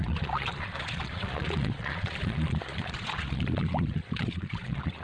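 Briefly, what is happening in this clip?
Wind buffeting the microphone in irregular gusts, over scattered splashes and drips of water as a wet fishing net is hauled hand over hand into a boat.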